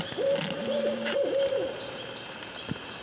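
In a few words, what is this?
owl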